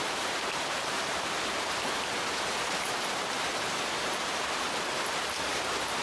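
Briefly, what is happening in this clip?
Fast, shallow river running over rocks and riffles: a steady, even rush of water.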